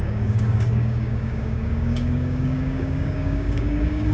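Shuttle bus pulling away, heard from inside the cabin. The engine drone comes up just after the start, and a drivetrain whine climbs steadily in pitch as the bus gathers speed.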